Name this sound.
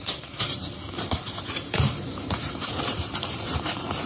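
booster pack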